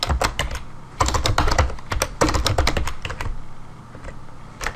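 Typing on a computer keyboard: quick, irregular runs of keystroke clicks, pausing for about a second near the end.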